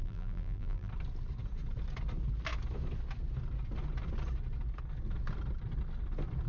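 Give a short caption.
A lifted Subaru driving slowly over a rough dirt track, heard from inside the cabin. Its engine and tyres make a steady low rumble, and frequent short knocks and rattles come as the body and suspension take the bumps.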